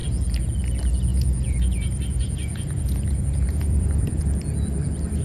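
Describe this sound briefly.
Wind rumbling on the microphone outdoors.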